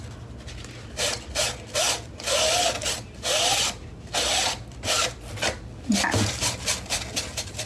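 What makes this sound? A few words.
paint sponge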